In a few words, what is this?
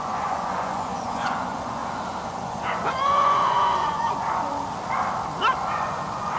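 birds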